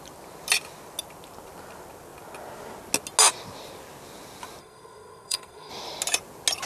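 Metal fork clicking and tapping against a stainless steel cake ring while pressing flaked salmon down into it: a handful of scattered sharp clicks, the loudest about three seconds in and a quick cluster near the end.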